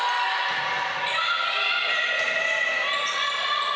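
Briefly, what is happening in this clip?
Volleyball court sounds in a gym: athletic shoes squeaking on the court floor, a few sharp hits of the ball, and voices calling out.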